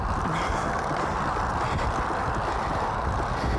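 Steady rush of wind and tyre noise from a road bicycle rolling fast on asphalt. It fades in quickly at the start.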